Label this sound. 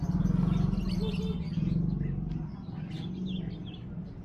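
bird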